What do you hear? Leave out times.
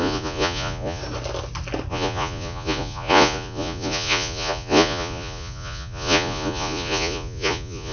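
A small brown paper mailer package being worked open by hand, with irregular ripping and crinkling of the packaging as it resists opening. The rips come in scattered bursts.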